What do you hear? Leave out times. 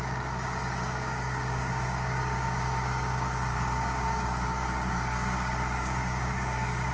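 John Deere 450B bulldozer's diesel engine running steadily.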